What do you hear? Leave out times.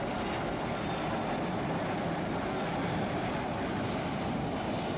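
A Boeing 767's twin jet engines on final approach: a steady, loud rushing noise.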